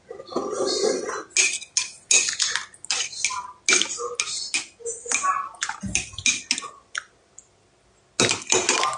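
A spoon clinking against the inside of a ceramic mug of tea as it is stirred: light, irregular clinks about two a second, with a pause of about a second near the end.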